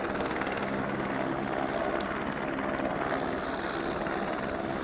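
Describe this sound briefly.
Helicopter running on the ground with a steady turbine and rotor sound.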